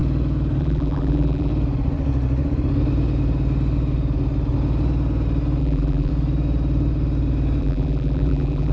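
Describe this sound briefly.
Ducati Monster 1100 EVO's air-cooled V-twin running through a Termignoni exhaust, steady throughout.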